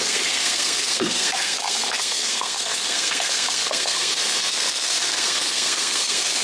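Goose meat frying in spiced oil in an aluminium pot, a steady sizzling hiss that swells just after the start as the lid comes off. A single sharp metal clink about a second in.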